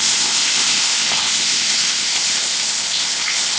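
Breaded chicken bites shallow-frying in about half an inch of oil over medium to medium-low heat: a steady sizzle, its hiss mostly high in pitch.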